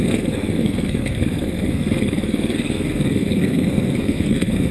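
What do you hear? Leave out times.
Motorcycle engine running steadily while riding a rough dirt track, with a heavy rumble of noise in the low end.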